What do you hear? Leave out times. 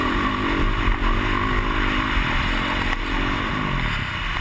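Motocross dirt bike engine ridden hard, close up, its pitch rising and falling again and again as the rider opens and closes the throttle. Constant rushing noise and clatter run underneath.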